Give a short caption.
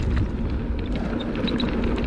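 Mountain bike coasting along a packed-dirt singletrack: a steady rolling noise from the tyres on the trail, with a few small clicks.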